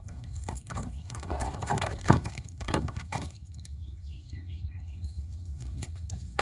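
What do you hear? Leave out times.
Wire-mesh crab trap handled while small fish are pushed and tied into it as bait.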